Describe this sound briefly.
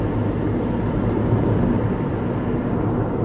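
A car driving, heard from inside the cabin: steady engine and road noise that grows as the car picks up speed, with a faint rising whine.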